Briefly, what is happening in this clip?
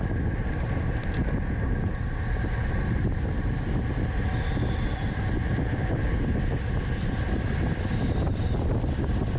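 Steady wind rushing over the microphone of a camera moving with a bicycle race, with a faint steady hum above it.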